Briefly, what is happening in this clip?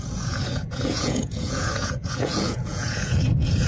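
Spyderco PM2 Wharncliffe blade being sharpened freehand on a wet, coarse 100/80-micron sharpening stone.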